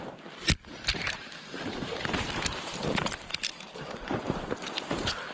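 Close rustling and scraping of snow-laden spruce branches and clothing brushing against the microphone, with scattered crackles and snaps and a sharp knock about half a second in.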